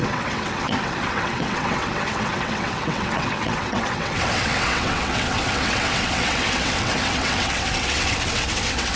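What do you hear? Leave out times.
Wooden chopsticks stirring rice in a ceramic bowl, with a few sharp clicks against the bowl.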